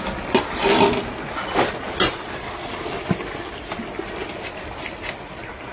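Metal cookware clinking: a few sharp knocks of a metal utensil against a metal cooking pot, the loudest about two seconds in, then only faint background.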